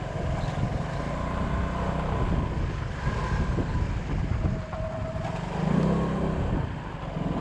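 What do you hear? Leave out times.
Motor scooter engine running at low speed while being ridden, a steady rumble with a thin whine that wavers slightly in pitch.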